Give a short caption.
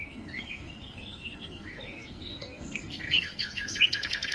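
Songbirds singing.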